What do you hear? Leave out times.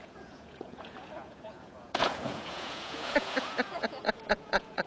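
A person jumping off a high rock and plunging into a river.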